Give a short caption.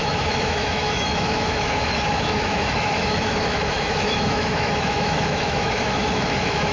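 Steady loud rumble of loaded coal hopper cars rolling past on steel wheels, with a continuous high wheel squeal ringing over it.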